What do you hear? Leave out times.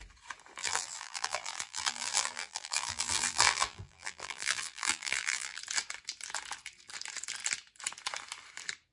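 Plastic cereal-bar wrappers crinkling and tearing as they are opened, in two long stretches of rustling with a short pause between them.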